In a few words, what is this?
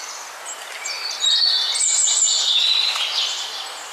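bird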